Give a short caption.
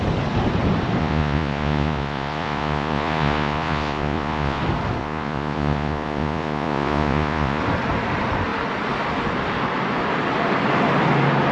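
Steady rushing road and wind noise from riding a bicycle through city streets.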